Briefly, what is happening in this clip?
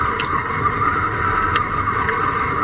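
Electric motor and gears of an RC scale crawler running steadily under throttle, picked up by a camera mounted on the truck.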